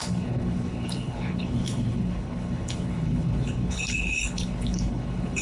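Close-up eating sounds of spaghetti: strands taken in off a fork, then wet chewing with scattered small mouth clicks. About four seconds in there is a brief scrape of the metal fork on the plate as more spaghetti is twirled. A steady low hum runs underneath.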